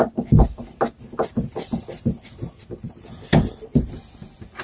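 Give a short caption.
Small Phillips screwdriver turning screws out of the plastic window catches on a motorhome window frame.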